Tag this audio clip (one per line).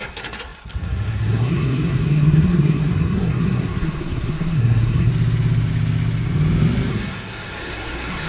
engine
ducati
rev
motorcycle
v4
motorbike
harley-davidson
bike
panigale
recording